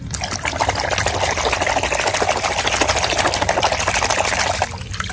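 Muddy water in a basin sloshing and splashing as a hand scrubs a toy car under the surface, starting about half a second in and dying down near the end.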